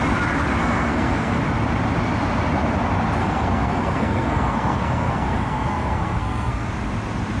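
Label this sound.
road traffic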